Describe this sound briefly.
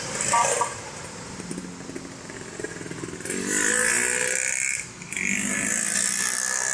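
Motorcycles and scooters running in city traffic.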